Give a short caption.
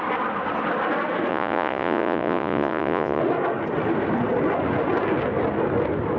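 Panavia Tornado jet roaring overhead on its twin RB199 turbofans, a steady loud rush with a tone inside it that slowly drops in pitch.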